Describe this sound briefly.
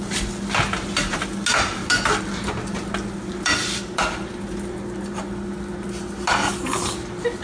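A black spatula stirring and scraping a sauce of coconut milk, onion, tomato and peppers in a nonstick frying pan, with irregular clacks and scrapes against the pan, over a steady low hum.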